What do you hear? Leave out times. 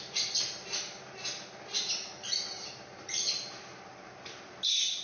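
Baby monkey crying.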